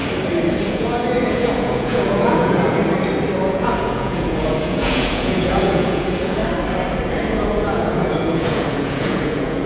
Restaurace na Hlavním nádraží v Plzni. Slovany, Česká republika - Samoobsluha
Samoobsluha na Plzeňském nádraží odpoledne.